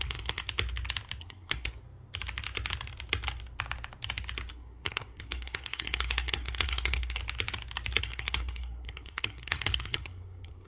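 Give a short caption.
Fast typing on a KBDfans KBD67 Lite R2 mechanical keyboard with lubed (Krytox 205g0) Durock POM linear switches and doubleshot ABS keycaps: a dense, even patter of keystrokes broken by brief pauses.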